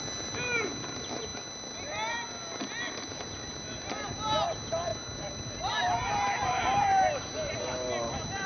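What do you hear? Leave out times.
Players and spectators shouting and calling across an open football ground, with two short whistle blasts.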